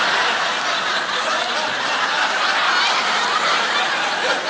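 Studio audience laughing, a dense, sustained wave of laughter that eases slightly after the first second or so.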